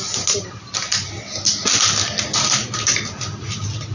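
Scattered light clicks and taps of dishes, glass and utensils being handled on a table, with one sharper click about two seconds in.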